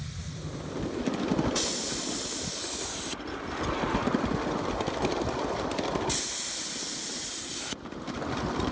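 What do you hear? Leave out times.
Ridable live-steam miniature locomotive running with steam exhaust and hiss.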